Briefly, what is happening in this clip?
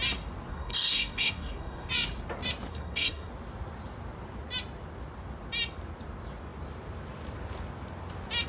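Zebra finches and budgerigars in an aviary calling.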